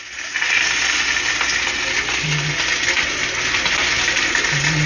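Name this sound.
frying food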